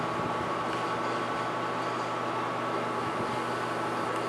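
Sharp LMV-50 turret milling machine's spindle running steadily with a high whine and a low hum, a twist drill cutting a hole in a block of 6061 aluminum.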